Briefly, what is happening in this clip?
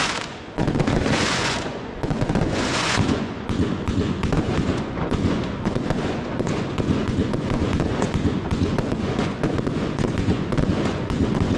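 Professional fireworks display: a dense, continuous crackle of many rapid small pops from aerial fireworks.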